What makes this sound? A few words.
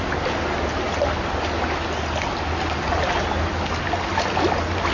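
water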